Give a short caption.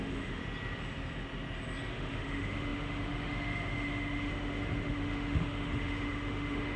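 Quadcopter drone's rotors humming steadily.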